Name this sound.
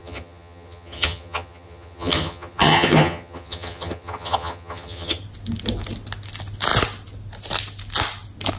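plastic bag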